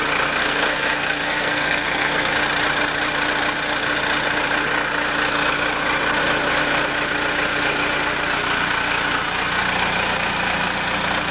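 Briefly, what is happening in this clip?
Engine of a 1992 Hyster H155XL 10,000 lb forklift idling steadily.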